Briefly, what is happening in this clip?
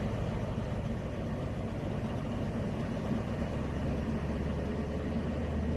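Class 43 HST power car's MTU V16 diesel engine running steadily at a platform, with a deep hum.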